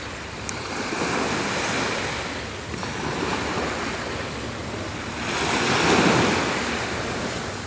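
Small sea waves washing onto a sandy beach in a steady rush that swells and fades, loudest about two-thirds of the way through, with wind on the microphone.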